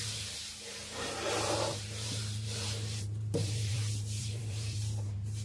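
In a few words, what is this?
cloth wiping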